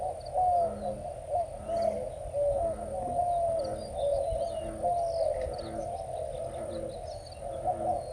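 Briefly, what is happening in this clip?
Riverside wildlife.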